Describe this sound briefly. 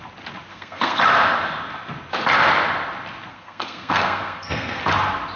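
Squash ball being struck back and forth in a rally on a glass court.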